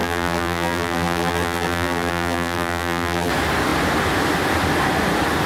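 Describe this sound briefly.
Steady rain falling on a corrugated metal roof and streaming off its edge: a continuous, even rush of water.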